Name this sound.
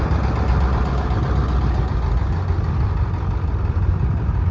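venting hiss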